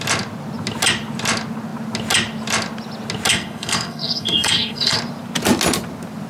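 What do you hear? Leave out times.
A door lock or latch being worked by hand.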